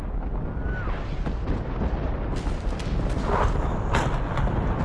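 Naval cannon fire: a continuous low rumble of distant gunfire with sharp cracks of nearer shots, more of them in the second half. A brief high whistle falls away about a second in.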